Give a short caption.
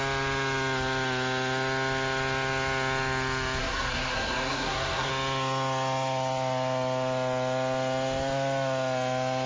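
Tecomec 070 two-stroke chainsaw running under load, ripping lengthwise along a mahogany log. Its engine note holds steady and sways gently up and down as the bar works through the cut.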